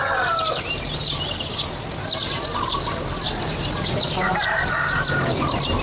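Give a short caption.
Birds calling outdoors: many short high chirps throughout.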